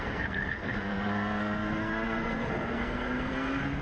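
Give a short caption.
Rotax Max 125cc two-stroke kart engine heard onboard at racing pace, its note climbing steadily as the kart accelerates and dropping away as it brakes for corners, several times over, over a steady rush of wind and road noise.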